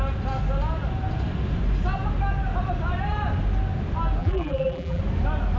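A man preaching loudly on a busy street, heard over a steady low rumble of traffic and street noise.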